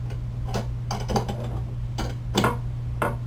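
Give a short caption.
A small wrench and steel nuts and washers clicking and clinking at irregular intervals as nuts are tightened on the threaded steel rods of a Prusa Mendel printer frame, against a printed plastic corner piece.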